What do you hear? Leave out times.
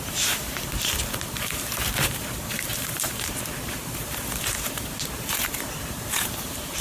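Purple slime being stretched, folded and squeezed between the fingers, giving faint, scattered little pops and clicks.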